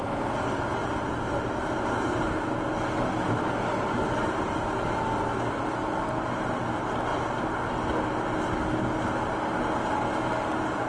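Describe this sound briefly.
John Deere backhoe loader's diesel engine running steadily while the machine digs with its rear bucket.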